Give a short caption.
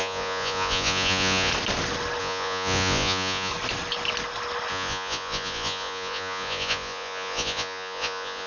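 Food sizzling in a hot wok over a gas burner, with a spatula scraping and tapping against the pan as the contents are tossed.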